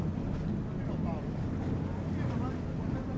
venezia la calcina - la calcina/ruskin house
venezia dorsoduro: la calcina/ruskin house
Italia, European Union, 24 October 2009